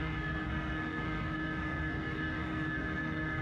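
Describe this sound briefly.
Steady cabin drone of an Airbus A320 in its climb after takeoff: IAE V2500 turbofan engine noise and airflow, with several steady humming tones.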